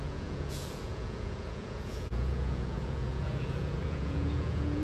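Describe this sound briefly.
Cabin sound of a 2005 New Flyer C40LF transit bus under way, with its Cummins Westport C Gas Plus natural-gas engine and Allison B400R transmission.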